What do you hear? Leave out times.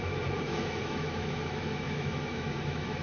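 Steady machine drone: an even low hum with a hiss over it.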